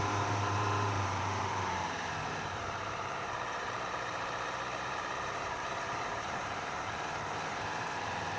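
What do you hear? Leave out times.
Dacia Duster's engine running at low speed on a rough, muddy green lane.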